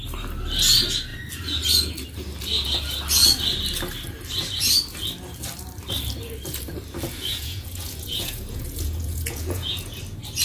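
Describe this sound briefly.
Close-up eating sounds: wet chewing and lip smacks as rice is eaten by hand, with fingers squishing and mashing soft rice against a metal plate.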